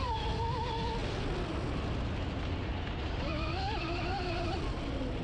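Electric dirt bike's QS138 brushless motor and built-in gear reduction whining, its pitch rising and falling with the throttle, over a steady low rumble. The whine dies away about a second in and comes back about three and a half seconds in.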